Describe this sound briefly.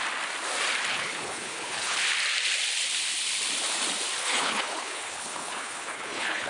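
Shallow waves surging up and washing back over a beach of small rounded pebbles.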